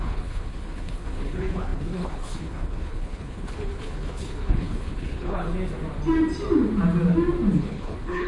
Mackay Memorial Hospital, Taipei City - in the hospital
in the hospital, Binaural recordings, Zoom H4n+ Soundman OKM II
Taipei City, Zhongshan District, 馬偕醫院, 20 January, ~17:00